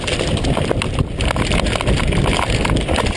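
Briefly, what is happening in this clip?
Downhill mountain bike (Mondraker Kaiser) descending a rough dirt trail at speed: the frame and parts rattle and clatter continuously over the bumps, over the rush of tyres on dirt and gravel.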